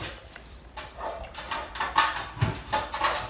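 Thick spaghetti sauce plopping from a glass jar into a pot, with knocks of the jar against the pot, the heaviest about two seconds in. A dog whines alongside.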